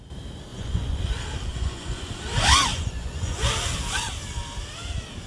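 A small racing quadcopter drone's electric motors whining as it flies past, the pitch climbing to a peak about two and a half seconds in and dropping away, with a second, shorter rise and fall just after. A low rumble runs underneath.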